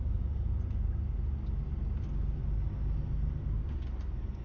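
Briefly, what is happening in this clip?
DAF XF 480 truck's 12.9-litre six-cylinder diesel engine running at low revs, heard from inside the cab as the truck creeps along at walking pace. There are occasional light clicks and rattles over the steady rumble.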